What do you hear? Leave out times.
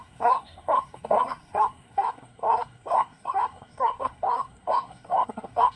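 White-breasted waterhen calls.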